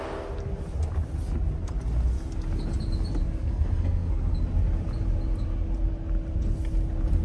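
Motor vehicle running and moving: a steady engine hum under an uneven low rumble that grows louder about half a second in.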